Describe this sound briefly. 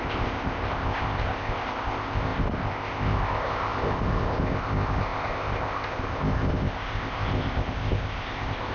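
Street traffic.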